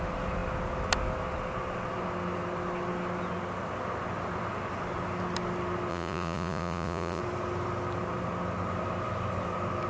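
Diesel locomotive engine running steadily, a low hum made of several steady tones that grows a little louder near the end.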